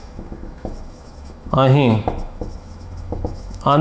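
Marker pen writing on a whiteboard: a run of short, faint strokes, broken about two seconds in by a single short spoken word.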